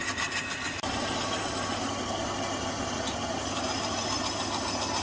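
Belt-driven wood lathe running, its motor humming steadily while a hand-held tool cuts into the spinning wooden blank. A rapid rhythmic scraping of several strokes a second for about the first second gives way to a steady, even cutting noise.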